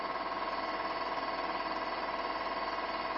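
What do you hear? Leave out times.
Steady electric hum and whine made of several held tones, unchanging in level, from a film projector running while the silent cine film plays.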